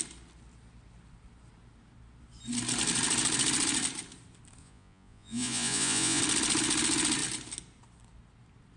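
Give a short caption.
Sewing machine stitching fabric in four separate runs, stopping and starting between them.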